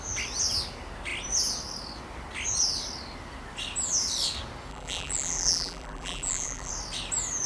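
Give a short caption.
A songbird singing.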